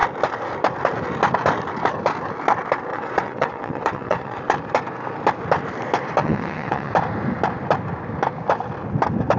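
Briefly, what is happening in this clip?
Small hard wheels of a ride-on board rolling on a concrete sidewalk.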